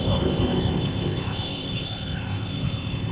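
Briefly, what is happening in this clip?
Motorcycles of a motorcade running along a city street, with people's voices over the engine noise.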